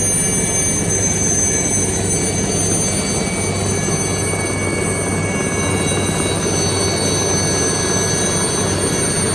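Helicopter turbine engine running steadily on the ground: a steady rush with a thin high whine.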